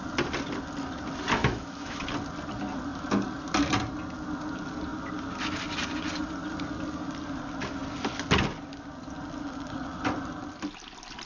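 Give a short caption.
Hot oil in a deep fryer sizzling steadily as cornmeal-battered whole catfish drain in a wire basket over it, with a few sharp metal clanks from the basket.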